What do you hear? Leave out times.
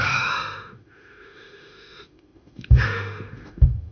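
An adjustable wrench tightens a threaded gas pipe into a furnace gas valve: scattered metal clicks and knocks, with strained, wheezy breaths in between.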